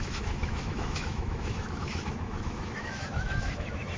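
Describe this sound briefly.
Outdoor river ambience.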